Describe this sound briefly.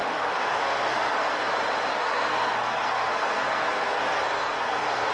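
Hybrid diesel express train (JR HC85 type) standing at the platform with its diesel generator engine and cooling fans running: a steady, even whir with a thin high whine over it.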